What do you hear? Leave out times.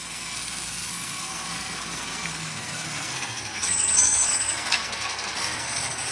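Iveco side-loader garbage truck's diesel engine running as it pulls up close, growing louder.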